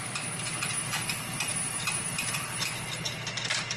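Metal lathe running in low gear, its tool taking a cut on a hardened steel snowblower shaft: a steady motor hum with regular ticking about two to three times a second and one sharper click near the end.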